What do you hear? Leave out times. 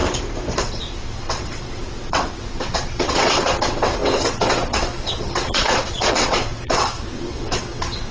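Three-day-old Speckled Sussex and Rhode Island Red chicks moving and pecking on newspaper: faint, irregular rustling and light tapping in short clusters, with a couple of soft high peeps.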